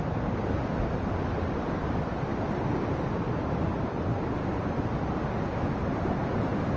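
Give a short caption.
Lousios River rushing steadily close beside a forest trail, an even, unbroken noise of flowing water.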